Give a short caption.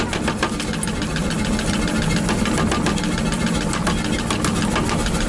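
Mechanical power hammer running, its ram striking hot steel in rapid, repeated blows over a steady machine drone while a hammer head is forged.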